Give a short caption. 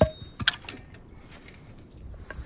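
Hatchet chopping and splitting firewood on a wooden chopping block: a dozen or so sharp, irregularly spaced knocks.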